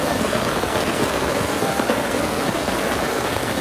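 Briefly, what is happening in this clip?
Heavy rain falling steadily, an even hiss of drops.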